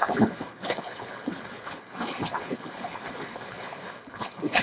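Clear plastic shrink-wrap crinkling and rustling in irregular bursts as it is pulled off an aluminium briefcase. Two sharper, louder crackles come a little over four seconds in.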